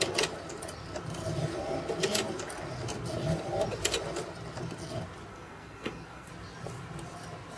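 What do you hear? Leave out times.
Singer Heavy Duty sewing machine turned slowly by its hand crank, stitching through a leather strap.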